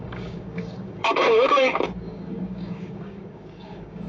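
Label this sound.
jeep engine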